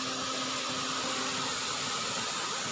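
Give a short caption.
A waterfall's small cascades spilling over limestone ledges into a pool, giving a steady, even rush of water.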